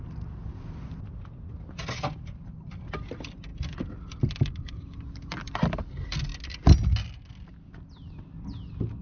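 Keys jangling and gear being handled in an open car trunk: an irregular run of clicks, rattles and knocks, the loudest a sharp knock about seven seconds in.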